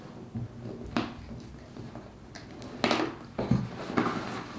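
A cardboard box being handled and shifted on a wooden tabletop: a few short scrapes and knocks, the loudest cluster about three seconds in.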